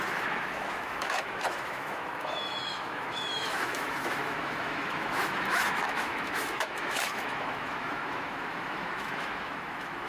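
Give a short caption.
Homemade vent brush, a toilet-snake cable fitted with zip ties, scraping and clicking as it is pushed and twisted through a dryer exhaust pipe to loosen lint, over a steady hiss.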